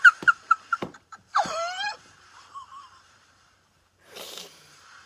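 Young women laughing hard: a fast run of high-pitched 'ha-ha' bursts, then a squealing shriek about a second in. A short breathy sound follows near the end.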